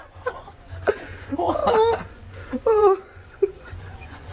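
A man laughing, with two louder bursts of laughter in the middle.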